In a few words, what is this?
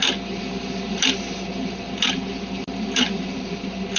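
timer tick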